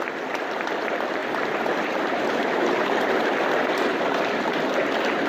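A church congregation applauding steadily, many hands clapping at once.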